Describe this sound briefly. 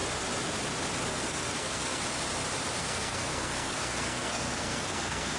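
Engine-driven pressure washer running steadily, with the hiss of its high-pressure water spray over a low engine hum.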